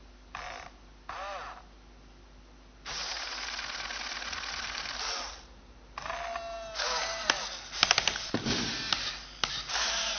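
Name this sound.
robot dog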